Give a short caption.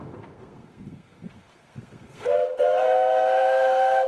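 Whistle of a 15-inch gauge steam locomotive: a short blast.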